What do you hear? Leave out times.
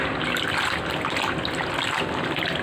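Hands swishing and squeezing pak choy leaves in a plastic basin of water: irregular splashing and sloshing.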